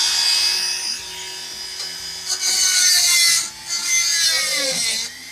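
Small 180-watt Dremel-type rotary tool whining at high speed as its bit grinds into a stainless-steel screw, in harsh bursts about two and a half and three and a half seconds in. The motor's pitch drops near the end as it slows and stops, as the 180-watt tool struggles to drill the stainless screw.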